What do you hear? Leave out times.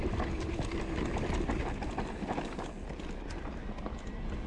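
Radon Deft electric mountain bike riding fast down a leaf-covered dirt trail: a steady rush of tyres on dirt and leaves with wind on the microphone, and a few sharp knocks as the bike hits bumps.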